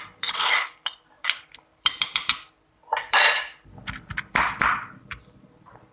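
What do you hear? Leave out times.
Metal spoon scraping and clinking against a stone mortar, with a stone pestle pounding wet spice paste, in irregular bursts of sharp clinks and short scrapes.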